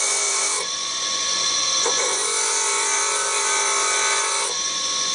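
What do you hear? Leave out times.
Electric disc sander running while a chrome-plated brass doorknob part is pressed against the disc to square off its cut end.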